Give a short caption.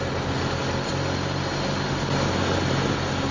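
Diesel engine of a Link-Belt crane running steadily while it works a hanging pile.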